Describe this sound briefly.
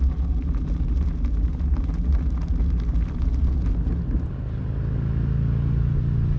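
Steady low rumble of a motor vehicle on the road, with two louder vehicle pass-bys.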